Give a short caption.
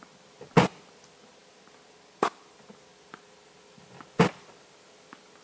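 Tennis balls being fired by a Silent Partner Edge ball machine on random oscillation and hit back with a racket.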